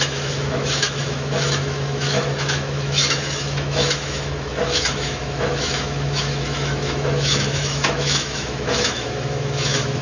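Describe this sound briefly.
Steel chaff cutter blades clinking and clattering against one another and the steel rack as they are handled and stacked on its shelves.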